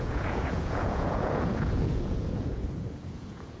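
A loud, low rushing rumble of churned water as a large anaconda lunges along the riverbed underwater, stirring up silt. The rumble fades away over the last second or so.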